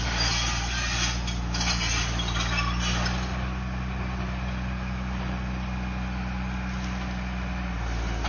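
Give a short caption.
Kato excavator's diesel engine running steadily as the machine travels on its tracks.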